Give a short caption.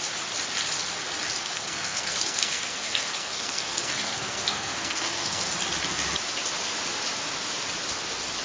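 Steady rain falling, a constant hiss with brief sharper drop hits here and there.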